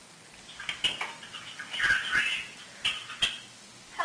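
Steady recording hiss with a few short, faint rustling and scratching sounds, about a second apart.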